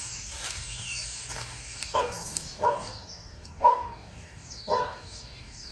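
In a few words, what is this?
dog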